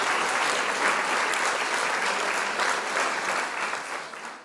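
Crowd applauding, a dense patter of many claps that fades out near the end.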